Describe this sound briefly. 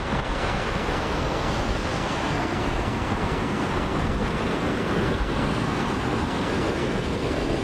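Waterfall pouring close by: a loud, steady roar of rushing water.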